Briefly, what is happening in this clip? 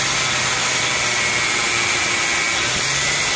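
Electric angle grinder with a cut-off disc cutting into a rusty steel truck leaf spring bar.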